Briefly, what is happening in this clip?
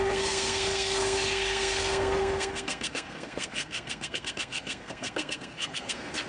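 A bench belt and disc sander runs with a steady hum while wood is pressed to the belt, scraping loudly in two spells.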